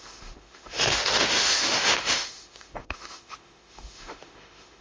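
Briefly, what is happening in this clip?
Handling noise from a phone being moved and repositioned on bedding.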